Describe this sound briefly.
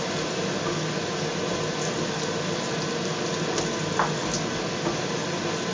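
A thick tomato, sweet pepper and onion sauce frying in a pan while stirred with a wooden spatula, with a few light knocks of the spatula against the pan.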